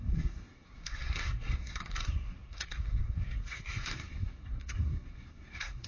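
Metal ladder knocking and clinking as a brown bear paws and jostles it at its foot: scattered sharp knocks over a low rumble.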